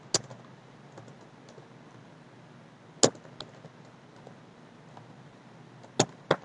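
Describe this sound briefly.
Computer keyboard being typed on, faint: a few scattered keystroke clicks.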